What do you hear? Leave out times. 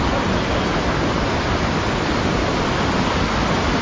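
Steady rushing of river water, an even noise without a break.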